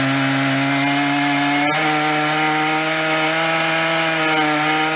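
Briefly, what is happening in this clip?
Stihl 880 two-stroke chainsaw running at full throttle in a chainsaw mill, ripping lengthwise through an oak log under heavy load. The engine note is steady with small sags and rises in pitch as the load on the chain changes.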